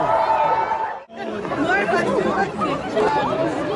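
Crowd chatter: many voices talking over one another, with a brief break about a second in.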